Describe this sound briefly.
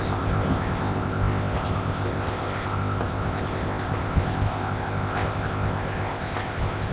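Steady city traffic noise from trams and cars moving along a busy road, an even rumble and hiss with a faint high whine running through it.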